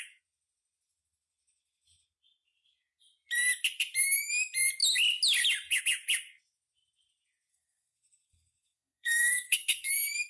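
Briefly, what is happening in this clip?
Orange-headed thrush singing.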